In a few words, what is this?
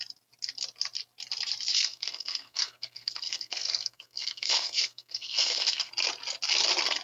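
card pack wrapper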